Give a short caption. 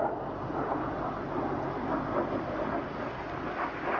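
Military jet aircraft flying past, their engine noise swelling and fading.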